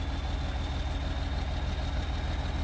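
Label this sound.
diesel engine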